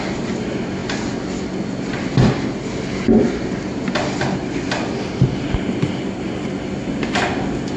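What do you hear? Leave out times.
Hands pressing rigidized ceramic fiber blanket into a sheet-steel forge box, with rubbing and handling noise and a few knocks against the metal.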